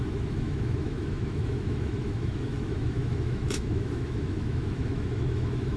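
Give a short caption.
Steady flight-deck noise of a Boeing 747 in flight: a low, even rush of airflow and engine noise that does not change.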